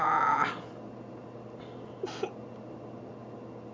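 A person laughing, which stops within the first second, then quiet room tone with a faint steady hum and two soft clicks about two seconds in.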